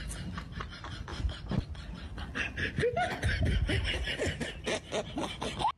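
A man laughing in a quick run of snickers that grows louder about three seconds in, then cuts off suddenly near the end.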